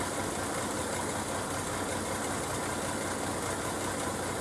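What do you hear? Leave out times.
Car engine idling steadily.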